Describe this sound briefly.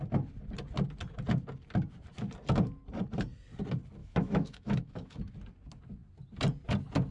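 Irregular knocking and clattering as a door handle carrier mechanism is shuffled into place inside a BMW E53 X5's rear door, the part bumping against the door's inner metal shell.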